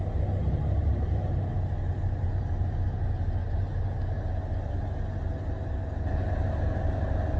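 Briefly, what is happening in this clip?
City bus engine heard from the rear seats inside the cabin: a steady low rumble.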